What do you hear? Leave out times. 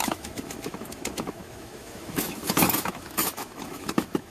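Scattered clicks and rattles of gritty gravel potting mix and metal hand tools being handled during succulent repotting.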